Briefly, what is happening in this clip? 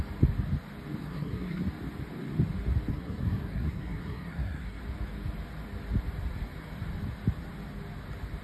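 Low rumble with irregular soft bumps over a steady low hum.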